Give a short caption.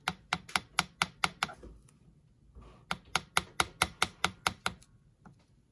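Small hammer tapping a thin, rusted metal axle rod against the steel anvil of a bench vise.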